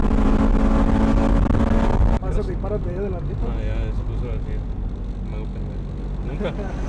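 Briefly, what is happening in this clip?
Honda B18C GSR 1.8-litre DOHC VTEC four-cylinder in a Civic EG under full throttle, heard from inside the cabin.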